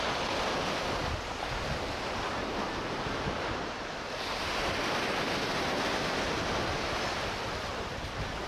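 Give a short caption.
Surf washing onto a sandy beach.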